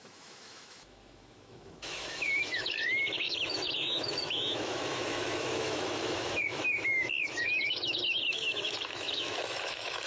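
Bird-like chirping and whistling, many short rising and falling calls over a steady hiss, starting suddenly about one and a half seconds in.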